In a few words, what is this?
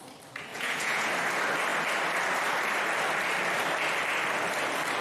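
crowd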